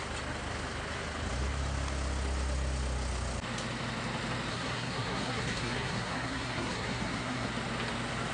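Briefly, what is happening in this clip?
Fire engines' diesel engines running close by with a steady low rumble.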